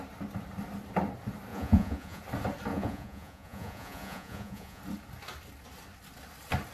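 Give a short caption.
Handling noise as a stack of plastic-bagged Discraft discs is pulled out of a cardboard shipping box: irregular rustling of plastic bags and cardboard.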